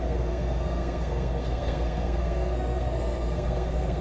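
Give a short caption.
Double-stack intermodal container cars of a freight train rolling steadily past, a continuous low rumble of wheels on rail.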